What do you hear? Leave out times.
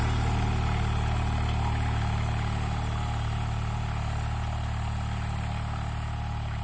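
Captain 250 DI compact tractor's two-cylinder diesel engine running steadily under load while pulling a disc harrow through soil.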